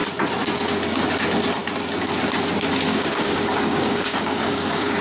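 Hiss and splash of water sprayed along the side of a pole-and-line tuna fishing boat, with frequent sharp knocks and slaps and a faint steady hum underneath.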